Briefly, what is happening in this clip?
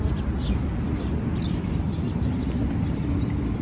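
City park ambience: a steady low rumble of street traffic, with small birds chirping and footsteps on the paved path.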